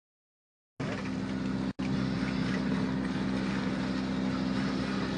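Small Suzuki 4x4's engine running with a steady drone as it drives through a muddy ditch. The sound starts about a second in and cuts out for a split second shortly after.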